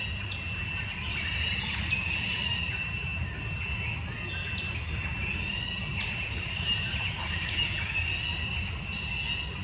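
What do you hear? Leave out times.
Forest ambience: insects droning at several steady high pitches.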